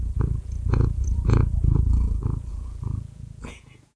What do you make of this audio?
Cat purring
kitten, happy, cat, kitty, animal, feline, meow, purr, purring